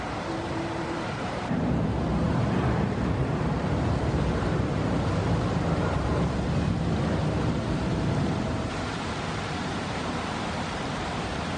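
Steady rushing noise, which gets louder and deeper from about one and a half seconds in until about eight and a half seconds in.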